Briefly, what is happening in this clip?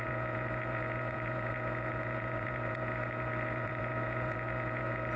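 Steady machine hum made of several held tones over a hiss, unchanging in pitch and level.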